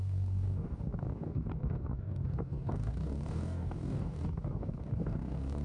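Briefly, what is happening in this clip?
Quad bike (ATV) engine running.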